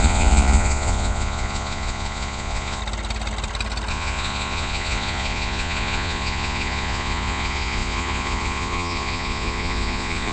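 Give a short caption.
A farm tractor's diesel engine runs steadily while the tractor pulls a tined row cultivator between cotton rows.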